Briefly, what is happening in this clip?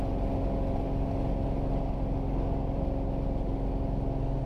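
Single-engine light plane's piston engine and propeller heard from inside the cabin.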